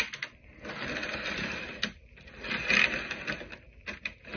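Irregular small clicks, taps and scraping of plastic and metal parts as an HO-scale model locomotive's chassis is handled and worked to free its motor.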